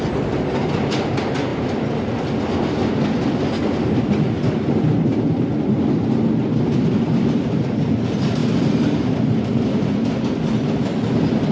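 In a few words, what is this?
subway train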